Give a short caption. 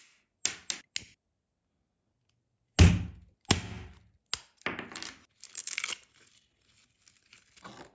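Steel scissors snipping.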